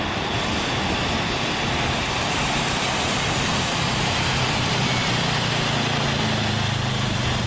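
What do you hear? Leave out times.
Boeing 737 airliners' jet engines: a landing jet runs past and touches down, its engine noise swelling louder just after touchdown.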